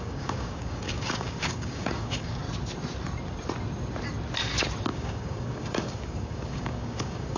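Tennis rally: sharp knocks of a ball struck by rackets and bouncing on a wet hard court, every second or so, with the players' footsteps.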